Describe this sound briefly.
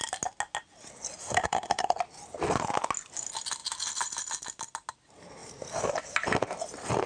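Close-miked crunching and chewing of mini hard candies: rapid, irregular crackling crunches with brief pauses.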